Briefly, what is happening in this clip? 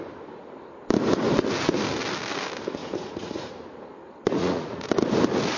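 A 72-shot, 25 mm professional firework display cake firing, its shells bursting into crackling pistils.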